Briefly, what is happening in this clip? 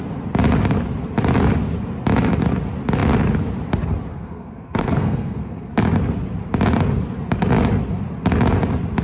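Daytime fireworks display.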